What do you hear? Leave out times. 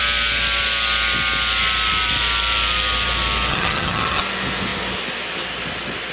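Table saw running steadily.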